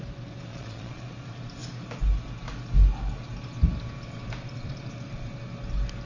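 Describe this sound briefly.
Reef aquarium's water circulation: water trickling and splashing over a steady hum with a few fixed tones, as from the tank's pumps.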